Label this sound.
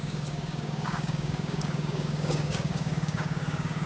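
engine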